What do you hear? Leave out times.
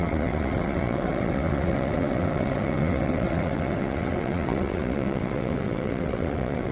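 Coach bus's diesel engine idling, heard from inside the passenger cabin as a steady low rumble.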